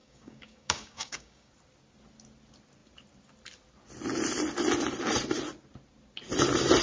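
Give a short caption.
Close-up eating sounds from a bowl of Korean instant noodles: chewing, and steel chopsticks clicking and scraping in an aluminium pot.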